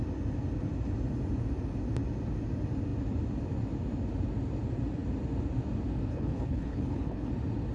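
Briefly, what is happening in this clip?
Steady airliner cabin noise aboard an Airbus A321 on its approach: an even, deep rumble of the engines and the air rushing past the fuselage.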